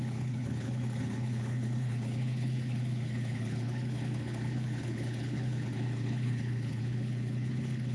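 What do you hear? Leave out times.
Turbocharged Toyota 2JZ-GE straight-six engine running steadily.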